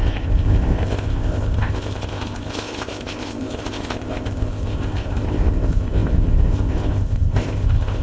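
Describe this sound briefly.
Wind rushing over a chest-mounted action camera's microphone and mountain bike tyres rolling on dry dirt singletrack during a descent, with frequent rattles and knocks from the bike.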